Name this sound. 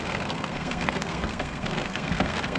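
rain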